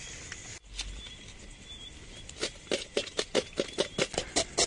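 Rapid, even chopping: the rim of a steel tumbler struck down through onions onto a steel plate, about five strokes a second, starting about halfway through.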